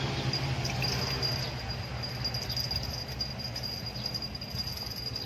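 An insect's steady, high-pitched call that starts about half a second in and holds, over a low outdoor rumble.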